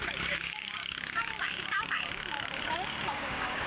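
Talking over the steady low hum of a nearby motor vehicle.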